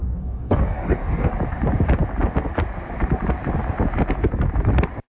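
Strong wind buffeting the microphone: a rough rushing noise with rapid irregular thumps from the gusts, starting suddenly about a second in after a brief low in-car road rumble, and cutting off abruptly near the end.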